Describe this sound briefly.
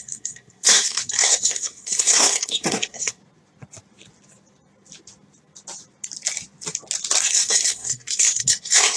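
Cellophane wrappers of trading-card packs crinkling and tearing as the packs are opened, with cards being handled.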